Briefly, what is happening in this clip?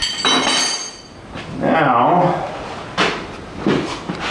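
Steel wrench and ratchet clinking on the steel brace bar and hitch as a large nut is tightened.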